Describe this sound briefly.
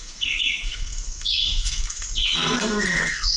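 Songbirds calling: quick series of short, high chirps repeated over and over.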